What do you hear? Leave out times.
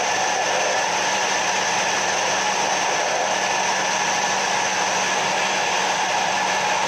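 Hair dryer with its back cover off switched on for a test run.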